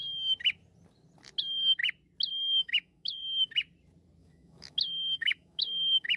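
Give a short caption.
Caged prenjak calling.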